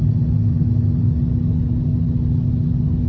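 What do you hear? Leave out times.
Airliner cabin noise from a window seat of an Airbus A350-1000 on descent.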